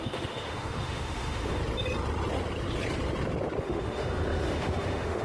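A steady rushing rumble, with wind buffeting the microphone, getting a little louder about one and a half seconds in.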